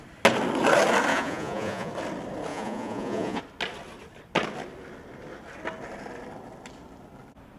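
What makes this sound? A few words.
skateboard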